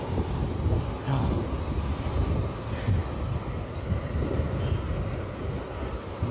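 Wind noise buffeting the microphone of a camera on a moving bicycle, with tyre and road noise underneath; steady throughout, with no distinct events.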